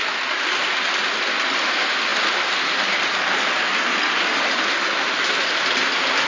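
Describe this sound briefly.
Model train running along its track: a steady rolling noise from the locomotive's small motor and the wheels on the rails.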